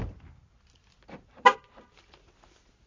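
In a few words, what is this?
car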